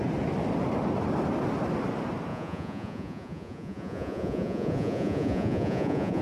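Ocean surf: a steady rush of waves that ebbs about three seconds in and builds again.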